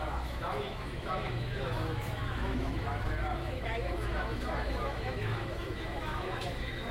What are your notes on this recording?
Walking through the market, Walking in a small alley, Traditional small market